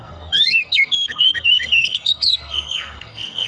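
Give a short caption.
Oriental magpie-robin singing in repeated bursts of fast, sweeping whistled notes.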